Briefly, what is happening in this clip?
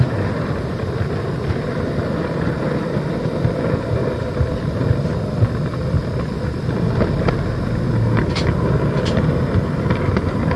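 N-gauge model railway camera car running along the track: a steady motor whir and wheel rumble on the rails.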